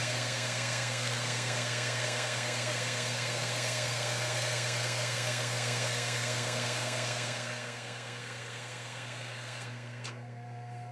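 Manual lathe running with a steady low motor hum while a parting tool cuts a groove in aluminium bar stock, recutting it to clear metal that smeared into the cut. The cutting hiss eases about two-thirds of the way through, and a steady higher tone comes in near the end while the lathe keeps running.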